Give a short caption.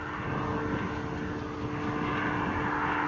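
Powered parachute's engine and propeller droning steadily aloft at an unchanging pitch, with gusty wind buffeting the microphone.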